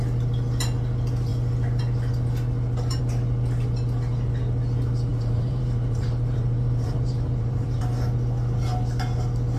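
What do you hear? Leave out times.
A steady low hum throughout, with scattered faint clicks and clinks of dishes and cutlery.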